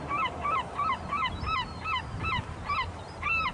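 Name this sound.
bird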